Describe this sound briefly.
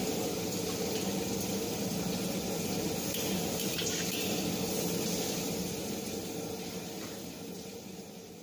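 A metal ladle scraping and clinking now and then against a wok and ceramic bowls as soup is ladled out, over a steady kitchen hum.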